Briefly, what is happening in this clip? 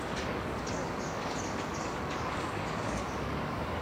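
Polo ponies' hooves on turf, heard as scattered clicks over a steady outdoor noise bed.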